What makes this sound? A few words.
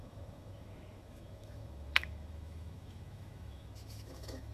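click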